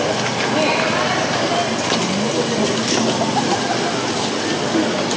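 Outdoor background of faint, indistinct voices with birds calling.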